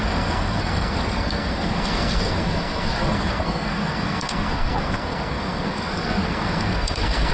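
Steady low rumble of wind and surf on the coast, with irregular rustling and crackle from about two seconds in as a small kindling fire is built up and catches. Two short, bright clicks sound about four and a half and seven seconds in.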